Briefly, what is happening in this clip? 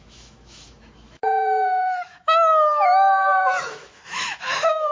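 Corgi puppy howling.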